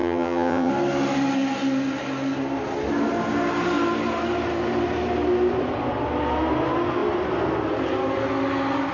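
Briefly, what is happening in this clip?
Sports car engines out on the race track, several at once, their pitch rising and falling as the cars accelerate, shift and pass.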